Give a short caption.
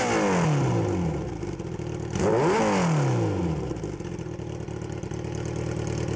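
Kawasaki ZX14R inline-four engine through an Extremeblaster XBST dual slip-on exhaust, right baffle removed and left slash cap fitted over seven disks.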